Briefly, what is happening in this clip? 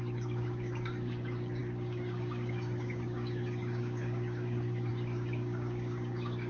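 Aquarium pump humming steadily, with water bubbling and trickling in the tank.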